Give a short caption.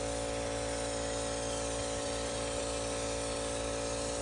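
Compressed-air spray gun spraying Raptor truck bed liner in a steady, unbroken hiss, over a steady hum of several tones.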